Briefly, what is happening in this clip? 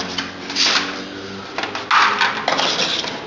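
Handling noise from unpacking a cardboard box and its packaging: scattered light clicks and taps.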